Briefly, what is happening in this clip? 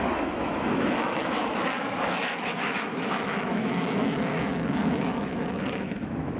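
Twin AL-31F afterburning turbofans of a Sukhoi Su-27UB1M Flanker in a display pass at afterburner.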